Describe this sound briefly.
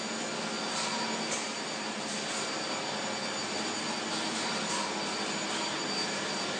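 Olive oil mill machinery running while olives are processed into oil: a loud, steady mechanical din with a thin constant high whine through it and a few light clicks.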